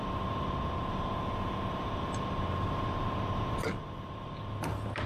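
Steady hum of a workshop's background noise, holding one faint constant tone. About four seconds in, a sharp click, then two lighter ones near the end, as a metal combination square is lifted off the plywood and handled.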